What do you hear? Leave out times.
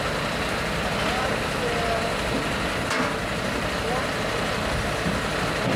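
Fire engine's diesel engine running steadily.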